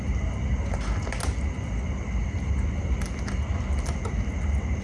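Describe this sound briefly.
A shikra plucking and tearing at a pigeon carcass with its beak: scattered, irregular small clicks and snaps as feathers and flesh are pulled, over a low steady background rumble.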